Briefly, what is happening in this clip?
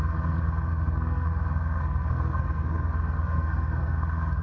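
Light single-engine propeller airplane's piston engine and propeller running steadily, heard from inside the cockpit as a constant drone.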